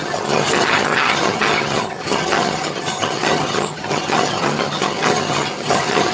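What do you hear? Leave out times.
Large thin metal sheet being handled and fed onto a rotary slitting machine: irregular sharp metallic clanks and pops as the sheet flexes and knocks against the machine bed, over a steady background noise.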